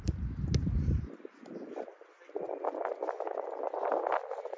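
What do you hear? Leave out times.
Soccer balls being passed back and forth on artificial turf: repeated sharp thuds of boot striking ball. A low rumble of wind on the microphone comes and goes in several stretches.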